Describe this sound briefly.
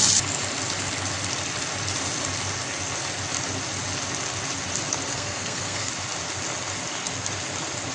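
Chopped tomato, onion and carrot frying in a nonstick pan: a steady high sizzle.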